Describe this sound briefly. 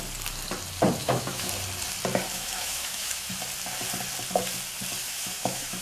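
Chopped onion and green capsicum sizzling as they fry in a kadai, stirred with a wooden spatula.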